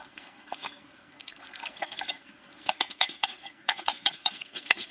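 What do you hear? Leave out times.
Cleaver blade scraping the scales off a whole fish on a wooden chopping block.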